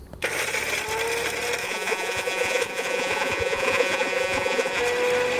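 Electric mixer grinder with a small stainless steel jar switched on about half a second in and running steadily at full speed, grinding cashew nuts into powder. Its whine dips briefly twice as the nuts load the blades.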